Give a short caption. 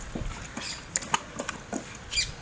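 Hands washing a painted cupboard's wet shelves: water splashing and sloshing.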